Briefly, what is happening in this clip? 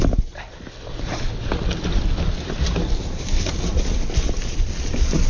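Mountain bike riding down a leaf-covered dirt trail: tyres rolling through fallen leaves with the bike rattling over bumps, and a steady low rumble of wind on the camera microphone.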